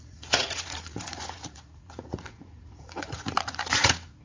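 Clear plastic parts bags crinkling and rustling as a hand rummages through a packed cardboard box, with scattered clicks and knocks. It is loudest about half a second in and again just before the end.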